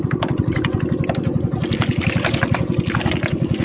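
Wet mud squelching and sucking in short scattered clicks as gloved hands work down into a mud hole. Under it a small motor runs steadily with a fast, low pulsing.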